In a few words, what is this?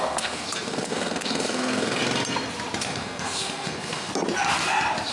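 machete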